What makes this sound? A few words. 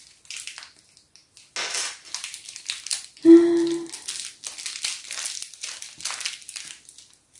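plastic wrapping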